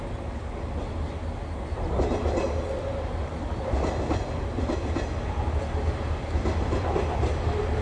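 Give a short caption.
Train running slowly over depot tracks: a steady low engine rumble.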